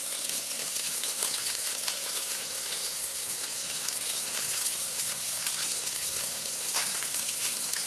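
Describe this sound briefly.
Sliced onion, carrot and green peas sizzling steadily in hot oil in a non-stick kadai, with a few sharp crackles.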